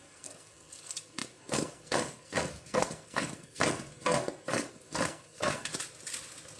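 Baked litti balls tossed by hand in a steel bowl to coat them with ghee, knocking against the metal bowl. After a quiet start comes a steady run of about a dozen knocks, two or three a second, then softer, irregular knocking near the end.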